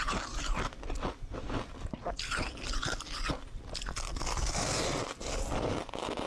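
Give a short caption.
Close-miked crunching and chewing of mouthfuls of freezer frost ice: a dense, unbroken run of crisp crunches.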